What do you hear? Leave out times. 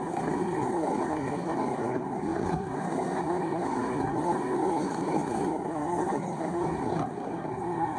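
MCA 600 portable circular sawmill cutting through a large log: its 13 hp engine runs steadily under load while the blade rips the wood. The engine note shifts a few times as the load changes.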